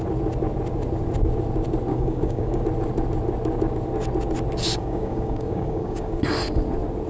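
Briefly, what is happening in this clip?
Colored pencil scratching on paper in short, quick strokes as fur is drawn.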